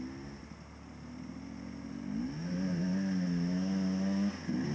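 Enduro dirt bike engines revving as the bikes ride through a muddy water crossing, splashing through the water. The engine note climbs about halfway through, holds, dips briefly near the end and then climbs again.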